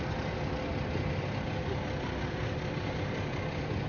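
Diesel passenger train standing at the platform, its engine idling with a steady low drone.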